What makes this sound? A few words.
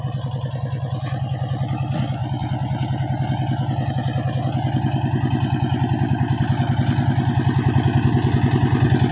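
diesel engine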